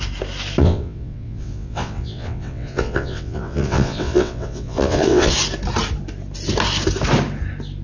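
Hands handling a graphics card's cardboard box and its foam insert: irregular rubbing and scraping with scattered light taps, and a sharper knock about half a second in. Steady low hum underneath.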